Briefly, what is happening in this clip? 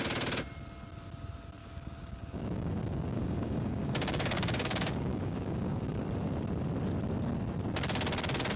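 Door-mounted .50-caliber machine gun on a UH-1Y Venom helicopter firing bursts, heard from inside the cabin over the helicopter's steady turbine and gearbox whine.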